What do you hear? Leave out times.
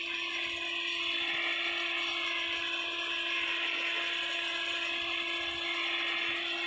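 Big-gun rain-gun sprinkler throwing its jet over a crop, a continuous hiss of spraying water with a steady hum underneath and the ratcheting clack of its swing-arm drive as the gun turns.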